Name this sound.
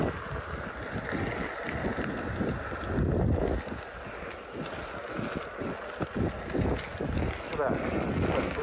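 wind noise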